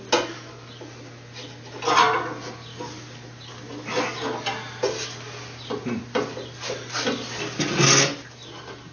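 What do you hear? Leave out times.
Irregular metallic clinks and clanks of hand tools and metal parts as a pulley and washer are fitted and bolted into a riding lawn mower, over a steady low hum.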